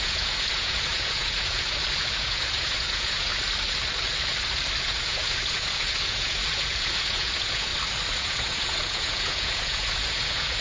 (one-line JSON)
{"title": "Beitou, Taipei - The sound of water", "date": "2012-06-22 07:31:00", "description": "The sound of water, Sony PCM D50 + Soundman OKM II", "latitude": "25.14", "longitude": "121.48", "altitude": "72", "timezone": "Asia/Taipei"}